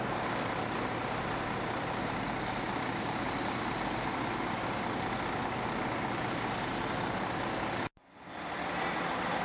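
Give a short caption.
Heavy engine of the crane and tree-removal machinery running steadily at idle.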